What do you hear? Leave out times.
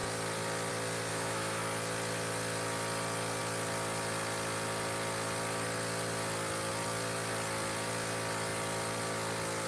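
Predator 212 single-cylinder engine of a Coleman CT100U mini bike held at steady high revs during a burnout, the rear tire spinning on concrete.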